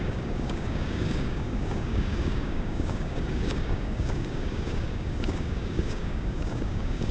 Green Ln, Malton, UK - walking the parabolic on a blustery morning ...
walking the parabolic on a blustery morning ... gently swinging the parabolic in walking home mode ... just catching the wind as it blasted through the hedgerows and trees ... bird calls ... dunnock ... tree sparrow ...